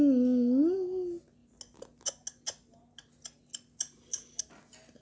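A young child's drawn-out whining cry, dipping in pitch and then rising, ends about one and a half seconds in. It is followed by a run of short, sharp clicks, about four a second.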